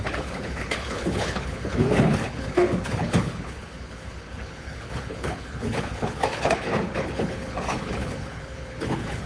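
Caterpillar tracked excavator driving down a low-loader trailer's steel ramp: the diesel engine running under a steady rumble while the steel tracks clank and knock over the deck and ramp, the clanks heaviest in the first few seconds.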